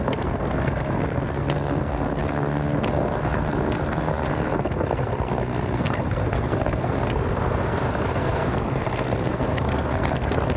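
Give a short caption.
Single-cylinder motorcycle engines of a Honda CB150F and a Yamaha YBR125 at full throttle in a drag race.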